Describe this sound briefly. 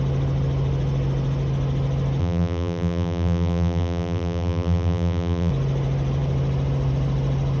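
Helicopter in flight, heard from on board: a loud, steady engine and rotor drone with a strong low hum that does not change.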